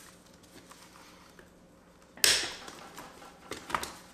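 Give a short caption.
Socket wrench and extension clinking against metal as the socket is worked onto a transmission-to-engine bolt.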